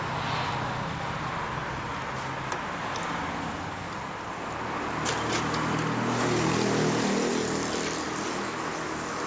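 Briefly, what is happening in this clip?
Steady road traffic.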